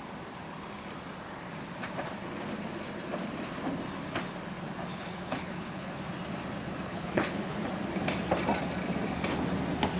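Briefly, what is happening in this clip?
Narrow-gauge diesel railcar and its trailer coach rolling slowly past, the engine's steady hum growing louder as it nears. The wheels click over rail joints now and then.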